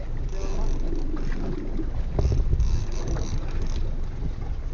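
Wind buffeting the microphone on an open boat: a steady, loud, low rumble.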